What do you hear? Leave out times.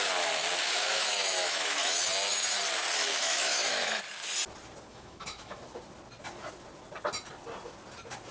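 Electric angle grinder with an abrasive disc grinding a leaf-spring steel knife blade, the motor's pitch wavering as the disc is pressed against the steel.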